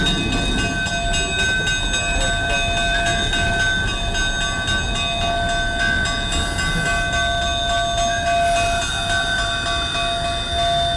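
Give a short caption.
Narrow-gauge K-36 steam locomotive No. 481 moving slowly through the yard: a steady low rumble with several constant high, thin tones over it.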